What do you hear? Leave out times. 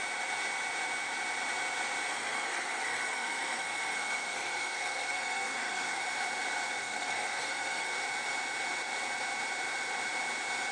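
Electric heat gun running steadily, its fan blowing with a constant high whine over the rush of air.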